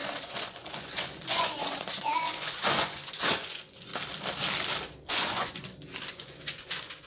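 Plastic poly mailer bag crinkling and crackling as it is pulled open and handled, in irregular bursts with a sharp crackle about two and a half seconds in and another just after.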